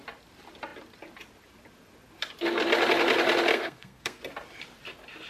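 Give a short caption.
Domestic electric sewing machine stitching fabric along a pinned zipper.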